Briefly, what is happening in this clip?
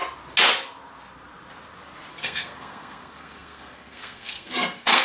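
A hammer repeatedly striking a desktop computer tower case, a rapid, irregular series of sharp metal-and-plastic impacts.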